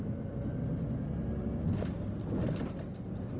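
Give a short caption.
City bus driving, heard from inside the passenger cabin: a steady engine and road drone whose pitch slowly shifts.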